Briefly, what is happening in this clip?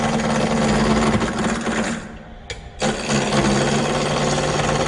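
A scraper is cutting a square basswood blank spinning on a JET mini lathe at about 1,000 RPM, knocking off the corners to rough it round.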